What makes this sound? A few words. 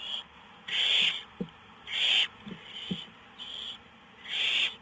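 barn owl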